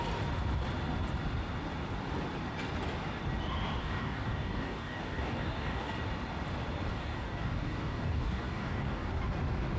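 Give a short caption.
Electric tram running on street rails: a steady low rumble.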